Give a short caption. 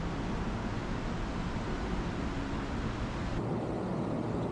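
Mountain stream rushing over rocks in a gorge.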